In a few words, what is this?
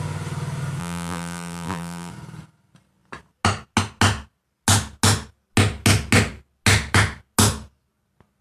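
hammer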